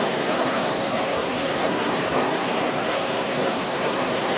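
Steady, even roar of a busy exhibition hall around an RC drift track: crowd din and the running of electric RC cars blended into one continuous noise, with no single sound standing out.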